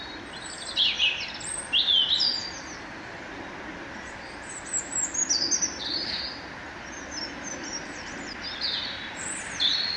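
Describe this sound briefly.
Several songbirds singing in a spring woodland, with many short, overlapping phrases over a steady background hiss.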